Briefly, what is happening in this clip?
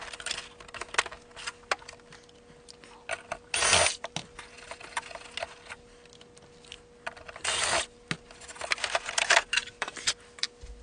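Hands fitting a plastic fuel tank into a model jet's fuselage: scattered clicks, taps and scrapes with rustling between them.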